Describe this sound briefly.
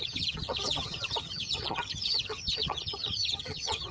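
Domestic chickens feeding as a flock: many chicks peeping in a constant chorus of short high-pitched cheeps, with hens clucking among them.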